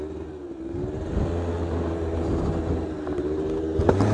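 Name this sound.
scooter engine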